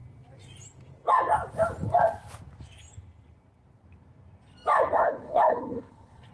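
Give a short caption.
A dog barking in two short volleys of about three barks each.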